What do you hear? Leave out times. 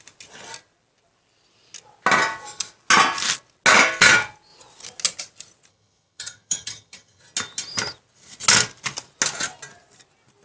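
Handling noise of LCD monitor parts: irregular clicks, knocks and rattles of circuit boards, plastic cable connectors and the metal chassis frame being moved and fitted together.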